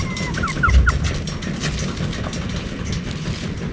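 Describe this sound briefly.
Domestic tom turkeys in strut making a few faint, short calls at intervals over low background noise.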